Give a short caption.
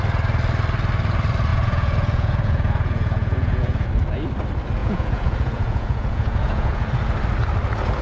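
Small motorbike engine running while riding along a dirt track, with wind on the microphone.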